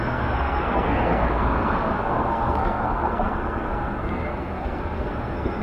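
Red CP suburban electric multiple unit approaching along the track: a steady rumble of wheels and motors, with a few short clicks near the end.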